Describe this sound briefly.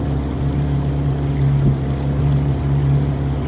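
Outboard motor of a freighter canoe running steadily at cruising speed, a low, even drone with water washing along the hull.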